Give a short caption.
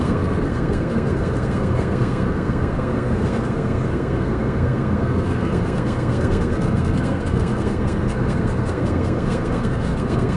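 Charcoal being stroked and rubbed on paper, as faint scratching that comes and goes, over a steady low rumble of room noise.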